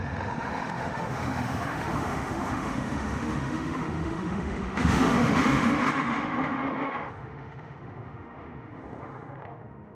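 Russian military helicopter flying low, its engine and rotor noise steady. About five seconds in, a sudden, louder rushing noise lasts about two seconds as a missile reaches the helicopter, then the sound drops away.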